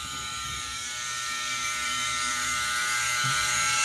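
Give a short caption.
Electric hair clippers buzzing steadily while trimming hair at the nape of the neck; the buzz grows gradually louder.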